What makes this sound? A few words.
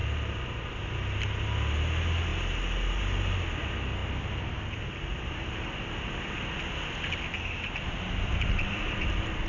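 generator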